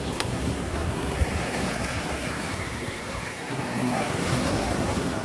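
Sea surf washing against a rocky shoreline, a steady wash with wind buffeting the microphone; a single sharp click just under half a second in.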